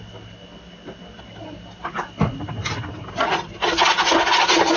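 Pastry brush scrubbing oil across the bottom of a metal baking pan: rapid scratchy rubbing strokes that begin a little past halfway. Before that, only a few light taps and handling.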